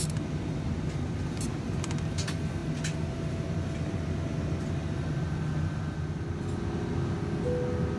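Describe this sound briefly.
Steady cabin noise inside a Boeing 777-200ER airliner.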